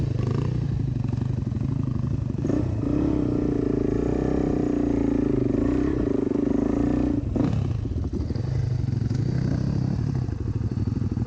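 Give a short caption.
Suzuki dirt bike engine running at low speed, its pitch rising and falling with the throttle, with a few sharp knocks and rattles from the bike jolting over rough ground.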